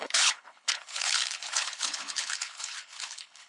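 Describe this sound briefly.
Paper handling: a written sheet being torn off a legal pad and crumpled, with light rustling first.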